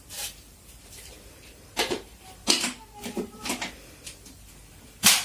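Hard plastic parts of a Fantom handheld vacuum cleaner clicking and knocking as its dust container is fitted back onto the body, ending in one loud snap about five seconds in as it locks into place.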